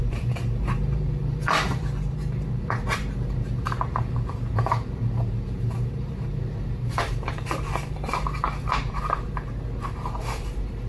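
Painted wooden Russian nesting doll (matryoshka) being handled and twisted, its halves clicking and knocking in the hands, with one sharp knock about one and a half seconds in. A steady low hum runs underneath.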